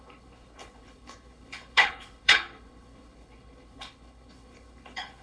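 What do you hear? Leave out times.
Close-miked eating sounds: chewing, slurping and lip smacks, with chopsticks clicking against bowls.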